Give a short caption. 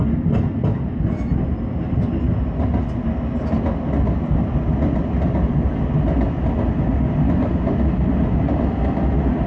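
Trains running past on the tracks below, the limited express Midori among them: a steady rumble of wheels on rail with rapid clickety-clack over the joints and points.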